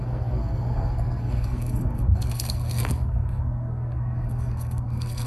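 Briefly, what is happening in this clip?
Kittens playing.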